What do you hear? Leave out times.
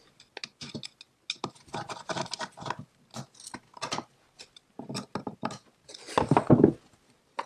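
Cast-iron lathe parts being handled and fitted together by hand: bursts of metal scraping and rubbing as pieces slide against each other, with several short, sharp knocks of iron parts being set down or bumped.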